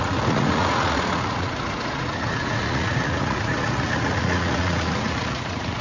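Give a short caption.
A 1927 Renault NN rolling slowly down a steel ramp: a faint low rumble of the car.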